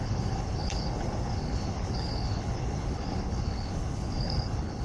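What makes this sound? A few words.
insects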